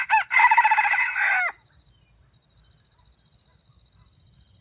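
Red junglefowl (wild chicken) rooster crowing once: a short first note, then a longer call that drops in pitch as it ends, under two seconds in all.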